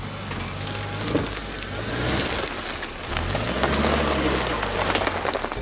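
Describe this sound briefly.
A Suzuki Jimny's engine is revved up and down several times while the vehicle works over rough forest ground.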